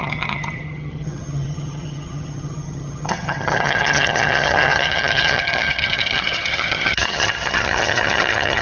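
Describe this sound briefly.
Marbles rolling and clattering down a carved wooden wavy track and a wooden chute: a continuous rolling rumble with many small clicks as they hit the wood and knock against each other.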